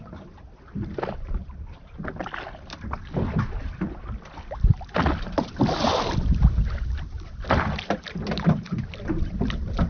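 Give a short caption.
Sea water slapping and splashing against the hull of a small outrigger fishing boat, in irregular surges with low thumps.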